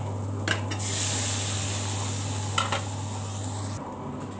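Onions frying in oil in a kadai, with clicks of a steel spatula on the pan. About a second in, a sudden loud sizzle as chopped tomatoes go into the hot oil, fading over the next few seconds.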